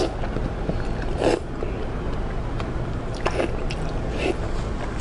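Close-miked eating sounds: biting and chewing of soft, wet food, with a few sharp smacking crackles about a second and a half, three and a half, and four and a half seconds in, over a steady low background rumble.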